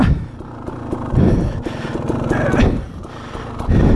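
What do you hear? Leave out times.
Dirt bike engine running at low revs under the rider's heavy breathing and effortful grunts, as the bike is brought back down a hill it failed to climb.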